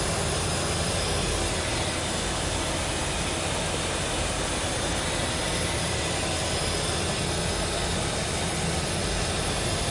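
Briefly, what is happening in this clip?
Cessna Grand Caravan's single Pratt & Whitney PT6A turboprop engine and propeller running steadily while taxiing, heard inside the cockpit.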